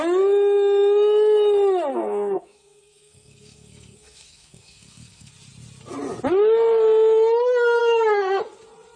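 Spotted hyena giving two long, drawn-out calls a few seconds apart. Each rises sharply, holds a steady pitch for about two seconds, then falls away.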